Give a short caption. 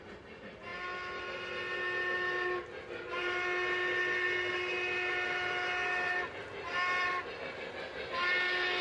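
Sound system of a Lionel Legacy brass hybrid 4-4-0 model steam locomotive blowing its steam whistle in the long-long-short-long grade-crossing pattern, the last blast the loudest.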